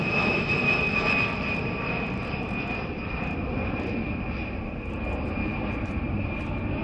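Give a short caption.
Boeing B-52H Stratofortress's eight TF33 turbofan engines on a low pass: a loud jet rumble with a high whine that slides slowly down in pitch as the bomber goes by and away.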